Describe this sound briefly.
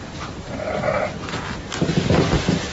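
Soft rustling, scratching and light knocks from a long-haired cat moving about on a rug.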